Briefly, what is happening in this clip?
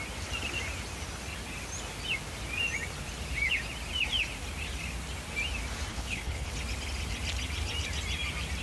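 A chorus of many songbirds singing and calling at once.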